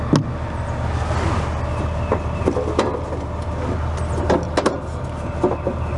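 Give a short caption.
Screws being backed out and the sheet-metal cover of an RV power pedestal opened: scattered sharp clicks and metallic knocks, over a steady low mechanical hum.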